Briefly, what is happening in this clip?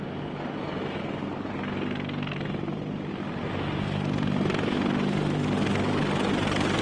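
A CH-53E Super Stallion heavy-lift helicopter flies low and steady with its engines and rotors running.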